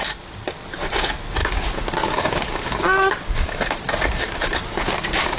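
Cardboard shipping box being opened by hand: packing tape slit and pulled off, the cardboard flaps crackling and rustling in a dense run of small clicks. A brief vocal sound from the person about three seconds in.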